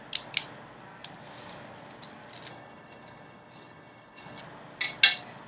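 Sharp plastic clicks from mechanical-pencil parts being handled and fitted together by hand: two clicks near the start, a few faint ticks, then three louder clicks in the last second or so.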